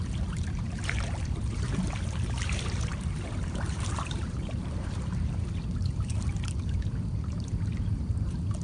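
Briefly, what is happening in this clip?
Small lake waves lapping and splashing against shoreline rocks and pebbles in irregular little splashes, over a steady low rumble of wind on the microphone.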